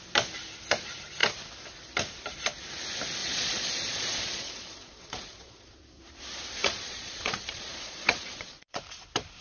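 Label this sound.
knocks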